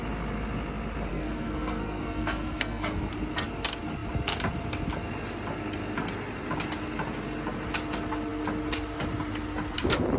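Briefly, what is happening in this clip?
Engine of the loader holding the log, running steadily with a low drone and a whine that comes and goes.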